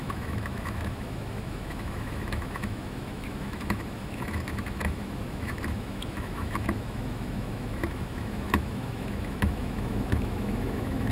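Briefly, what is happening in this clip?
Irregular light clicks and crackles of a chipmunk gnawing and pulling kernels off an ear of dried corn.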